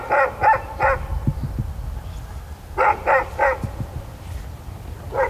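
A dog barking in quick runs: four barks, then three, then a single bark near the end.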